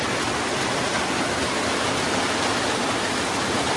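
Steady rain falling on a corrugated metal roof, an even hiss with no breaks.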